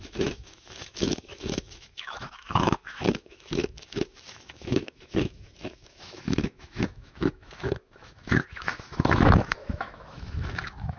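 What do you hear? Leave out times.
Dome-shaped pieces of ice being bitten and crunched between the teeth: a run of irregular crunches and chewing.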